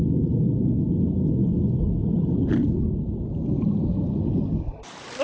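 Dense bubbling of carbon dioxide gas pouring off blocks of dry ice in a swimming pool, heard underwater through a waterproof camera housing as a deep, muffled rumble. It cuts off abruptly shortly before the end.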